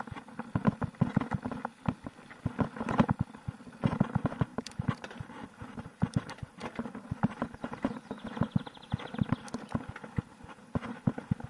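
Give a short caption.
Mountain bike riding fast over a rough dirt singletrack: an irregular, dense clatter of knocks and rattles from the chain, frame and suspension as it hits roots and bumps, over the rumble of the tyres on dirt.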